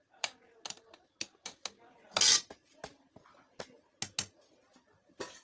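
A steel ladle clinking and scraping against the sides of an aluminium handi while stirring fried jackfruit pieces: a string of sharp metal clicks and knocks, the loudest a longer scrape about two and a half seconds in.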